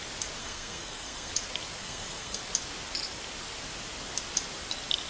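A few light, sharp computer clicks at irregular moments, about nine in all, over a faint steady hiss.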